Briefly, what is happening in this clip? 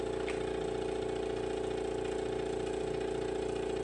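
Air compressor running with a steady, unchanging drone.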